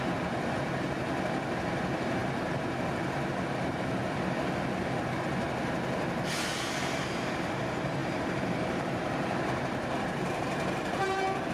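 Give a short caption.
Diesel locomotive engine running steadily.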